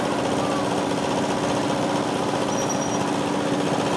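Small single-cylinder stationary diesel engine running steadily with a rapid, even beat, driving a meat grinder as it minces meat.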